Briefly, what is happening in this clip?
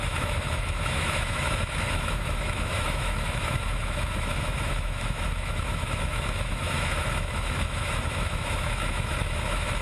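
BMW F650GS Dakar's single-cylinder engine running steadily at road speed, under a constant rush of wind on the camera microphone.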